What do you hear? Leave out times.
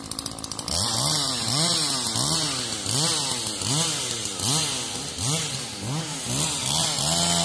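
Chainsaw running at a steady idle and slowly growing louder.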